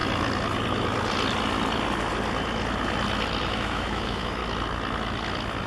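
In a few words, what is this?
engine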